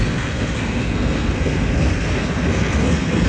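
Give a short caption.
Freight cars rolling past at close range: a steady rumble of steel wheels on the rails, with clicking as the wheels cross rail joints.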